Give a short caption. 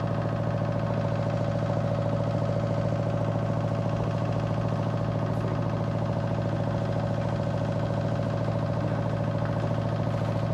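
Engine idling with a steady, unchanging hum.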